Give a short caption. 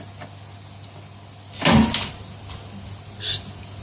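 Philips automatic turntable cueing up an LP: a few light mechanical clicks from the tonearm mechanism.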